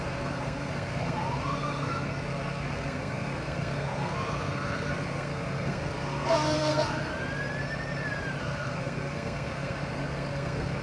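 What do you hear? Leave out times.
Engine idling steadily with a low hum.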